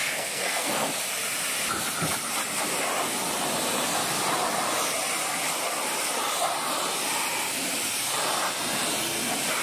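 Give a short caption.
High-pressure water jet from a pressure-washer wand hissing steadily as it blasts a car's body panels, windows and bumper, with the spatter of water off the metal.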